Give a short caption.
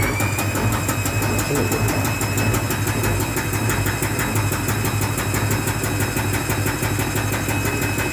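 Hotpoint WMA 30 washing machine on a spin.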